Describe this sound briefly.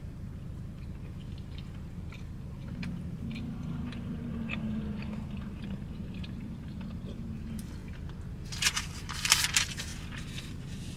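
A mouthful of soft, untoasted jalapeño cheddar bagel with cream cheese being chewed with the mouth closed, with faint wet mouth clicks over a steady low hum.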